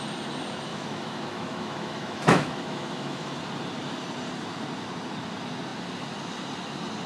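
Steady hum of city street traffic, with one sharp knock about two and a half seconds in.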